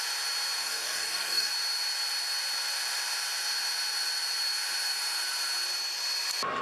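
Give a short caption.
Metal lathe turning a cast iron flat belt pulley while a boring bar cuts the hub bore, a steady cut with a thin high ringing tone over the machine noise.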